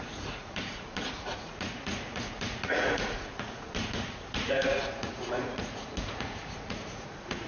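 Chalk on a blackboard as words are written: a faint, quick run of sharp taps and short scratches, about three strokes a second.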